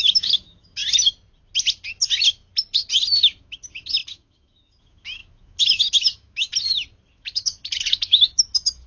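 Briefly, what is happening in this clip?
European goldfinch singing: runs of rapid, high-pitched notes in short phrases broken by brief pauses.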